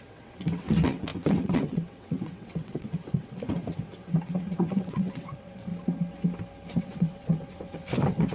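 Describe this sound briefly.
Guinea pigs scurrying about their cage: irregular patter and scratching of small feet on the bedding pad, with occasional light knocks, coming in bursts.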